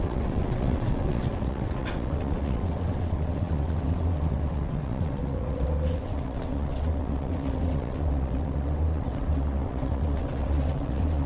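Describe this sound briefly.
Heavy motorhome on the move: a steady low engine drone with road noise.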